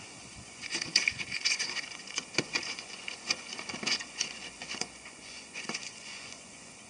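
Irregular crackling clicks, taps and light scrapes, thickest in the middle of the stretch, as termite-eaten wood and its crumbly debris are handled up close.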